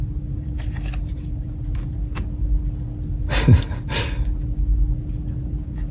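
Tarot cards being handled and turned over: soft rustles and light taps of card stock, with a short sound falling in pitch about halfway through.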